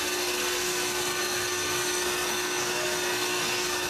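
Automatic car wash machinery running: a steady, loud mechanical whine with a constant hum, unchanging throughout.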